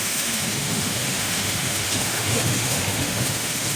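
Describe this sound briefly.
Heavy rain falling steadily into a flooded yard: a constant hiss of rain on standing water, with a few sharper drop ticks.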